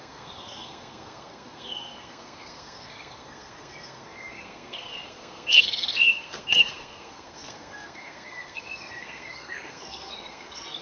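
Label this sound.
songbird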